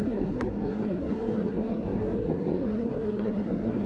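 Airbus A320neo's CFM LEAP-1A engines running steadily at taxi power, heard inside the cabin as a loud, even rumble with a steady hum. A single faint click about half a second in.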